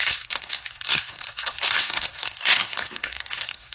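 Pokémon booster pack's foil wrapper crinkling and tearing as it is ripped open by hand, a run of sharp, irregular crackles and rips.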